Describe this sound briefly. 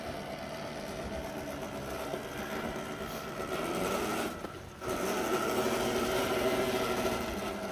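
A 2000 W, 48 V electric go-kart motor whining steadily as the kart drives along.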